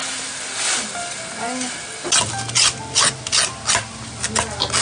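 Rubbing or scraping strokes, about two to three a second, starting about one and a half seconds in, over a low steady hum.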